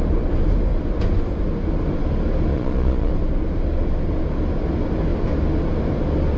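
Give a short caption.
Steady rumble of a London double-decker bus in motion, heard from the upper deck: engine drone and road noise.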